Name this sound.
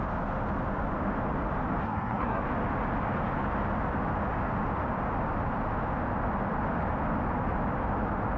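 bus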